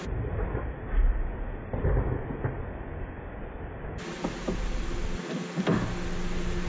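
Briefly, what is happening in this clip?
Scattered knocks and rattles of tools and parts being handled.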